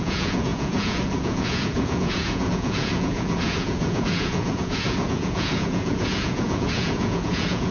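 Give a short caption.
Rack-and-pinion steam locomotive working steadily along a rack section.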